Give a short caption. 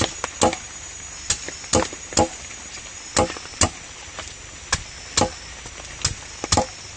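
Machete chopping the spiky husk off a durian.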